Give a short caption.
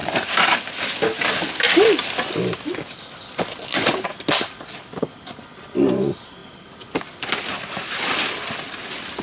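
Steady high-pitched drone of rainforest insects, crickets or cicadas, with scattered crunches and snaps of footsteps and hands in dry leaf litter and bamboo twigs.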